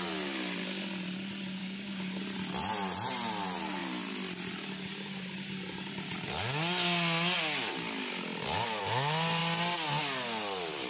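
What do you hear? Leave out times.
Stihl two-stroke chainsaw cutting through the limbs and trunk of a felled tree. The engine is revved up and falls back again and again, its pitch rising and dropping with each cut.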